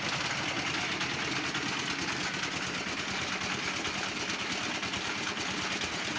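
Homemade rock crusher running under load: a steady mechanical drone with a dense, constant rattle of stone being broken inside it.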